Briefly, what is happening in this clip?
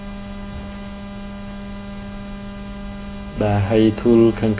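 Steady electrical hum, a low buzzing tone with a row of overtones, carried by the recording itself.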